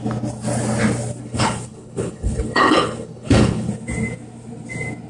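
Kitchen clatter: several sharp knocks, the loudest two about three seconds in, followed by a few short high beeps.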